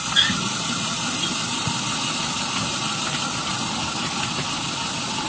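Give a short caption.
A brief whistle-like tone.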